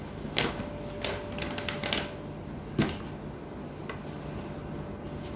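Scattered faint clicks and rustles of a handheld phone and nearby items being handled, over a steady low hum.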